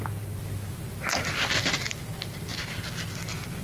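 Mostly near silence, with a phone being handled: a single sharp tap or click about a second in, then faint rustling. The screen moves from the quick-settings panel to the Audio settings page, so the click is a finger on the touchscreen.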